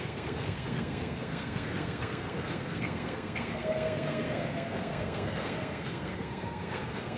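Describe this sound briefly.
A 3E/1 electric locomotive approaches at the head of a container freight train.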